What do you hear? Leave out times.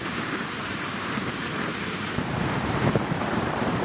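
Hurricane-force wind gusting on the microphone over the rush of storm-surge floodwater and rain.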